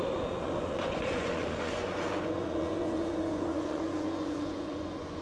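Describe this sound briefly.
Radio-controlled aerobatic airplane flying overhead, its motor and propeller droning with the pitch shifting as it manoeuvres.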